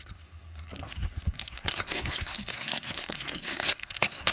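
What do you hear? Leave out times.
Clear plastic bag crinkling and rustling in the hands as it is handled and a birch-bark-covered tube is worked in and out of it, with a few low knocks.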